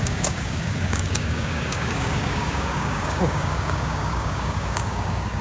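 Steady road traffic from cars circling the roundabout, with a few sharp rustles and snaps as someone forces a way through dense undergrowth and nettles.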